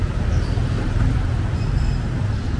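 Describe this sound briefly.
Street traffic: motor vehicles passing close by on a busy road.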